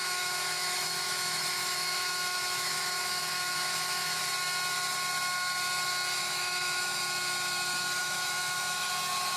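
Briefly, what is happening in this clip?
Proxxon rotary tool running as the spindle of a CNC 3-axis router, a steady high-speed whine as the bit cuts through a plywood sheet.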